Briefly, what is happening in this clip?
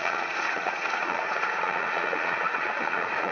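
Horses galloping through a shallow river, water splashing and spraying in a steady, dense rush of noise.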